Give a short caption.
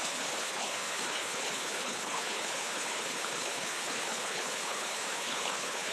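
Shallow rocky stream rushing steadily over stones in a riffle.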